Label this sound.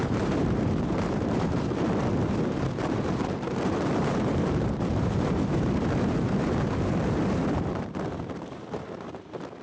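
wind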